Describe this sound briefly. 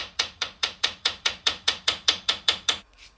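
Metal rod being shaped by hand into new knife pins.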